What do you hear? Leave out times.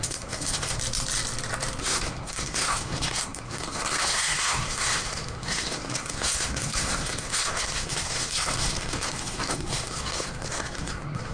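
Foil trading-card packs being crinkled and torn open by hand: an irregular run of crackling and tearing with sharp rustles, under a faint steady hum.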